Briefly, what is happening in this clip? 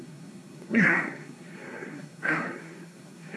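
A person's laboured breathing.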